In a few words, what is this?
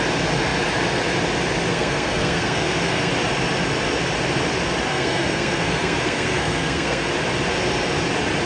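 jet engine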